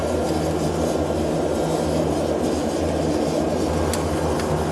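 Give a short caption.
Airliner engines running, heard from inside the cockpit while taxiing: a steady hum with low droning tones.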